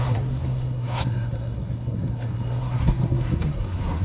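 Dodge Charger's engine running steadily at low revs, heard from inside the cabin, with a short rising zip-like sound about a second in.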